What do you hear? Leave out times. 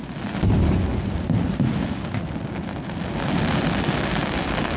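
Aerial firework shells bursting in a professional display.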